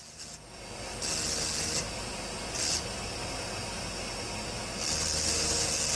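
Hand-held engraving drill with a fine burr grinding into optical crystal glass in short passes: a gritty hiss each time the burr touches the glass, twice briefly, then for about a second and a half near the end.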